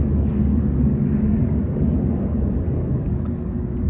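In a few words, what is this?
vehicle engine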